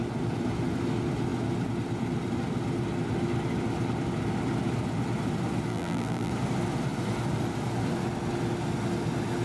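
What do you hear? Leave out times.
Steady mechanical drone of machinery running.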